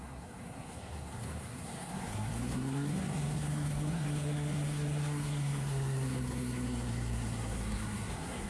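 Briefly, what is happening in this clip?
Belt-driven sand hammer mill starting up after its hammer blades were replaced.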